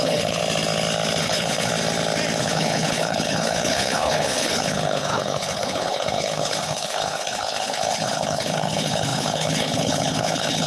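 Small two-stroke petrol engine of a Cantas motorised oil palm harvesting pole running steadily after being pull-started. Its note rises and falls briefly about three and a half seconds in, then eases slightly.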